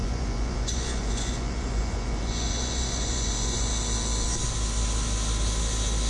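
Refrigerant hissing through the charging hose into a running air conditioner: a short hiss about a second in, then a steady hiss for about four seconds from two and a half seconds in, over the steady hum of the outdoor condensing unit. Gas is being added because the superheat is a little high, a sign that the system is slightly undercharged.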